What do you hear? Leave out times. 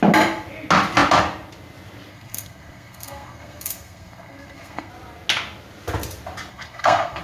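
A spoon clinking and knocking against a glass mug and a bowl as ice cream is scooped into a strawberry shake, in several sharp strikes.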